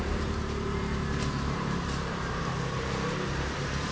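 A steady low engine drone, with no clear change in pitch or level.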